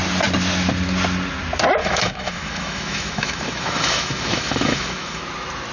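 Plastic glove box lid of a 2002 Audi A6 being handled and shut: a few light clicks, then a sharp latch snap about one and a half seconds in. A low steady hum stops just before the snap, and a couple of faint handling knocks follow.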